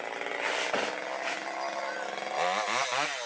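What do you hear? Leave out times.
Chainsaw engine running at high revs as it cuts through a dead coconut palm trunk, its pitch sagging and recovering as the chain bites. Later it revs up and down a few times.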